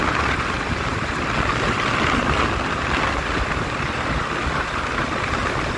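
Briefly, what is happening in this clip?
Steady rush of wind and road noise from a vehicle travelling at speed along a highway, with a low rumble underneath.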